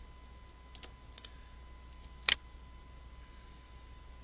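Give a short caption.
Computer mouse and keyboard clicks.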